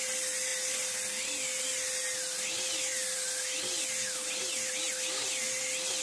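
Electric angle grinder fitted with a sanding disc running steadily as it sands a teak plank: an even motor whine over a dense hiss of abrasive on wood.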